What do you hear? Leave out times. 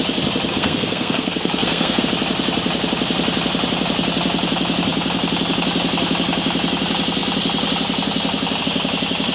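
Sawmill band saw ripping lengthwise through a mahogany beam: a loud, steady mechanical whine and rasp with a fast rattle running through it.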